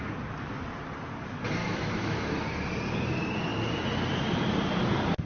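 Motor vehicle running with street traffic noise around it. In the middle stretch its whine rises steadily in pitch, and the sound changes abruptly twice.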